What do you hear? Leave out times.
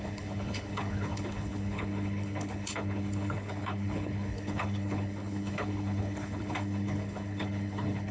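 Hoover DynamicNext washing machine in the main wash of a cotton 40° cycle, its drum motor turning with a steady hum. Irregular clicks and knocks come from the wet laundry tumbling in the drum.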